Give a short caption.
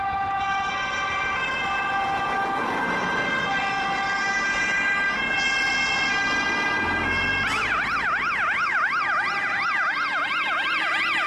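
Fire truck sirens sounding on an emergency run.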